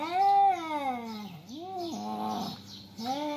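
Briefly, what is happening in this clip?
Cats yowling at each other in a fight standoff: four long, wavering howls that rise and fall in pitch.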